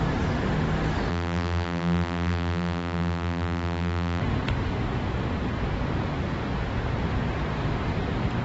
Hean Park, Da’an Dist., Taipei City - Raindrop
In the woods, Raindrop, After the thunderstorm, Bird calls, Traffic Sound
Zoom H2n MS+XY
Taipei City, Taiwan, 30 July 2015